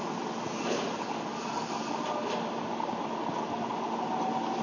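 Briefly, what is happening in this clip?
Steady din of heavy diesel construction machinery at a foundation-drilling site, with a faint hum and a couple of sharp metal knocks.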